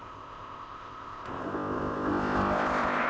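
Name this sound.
vehicle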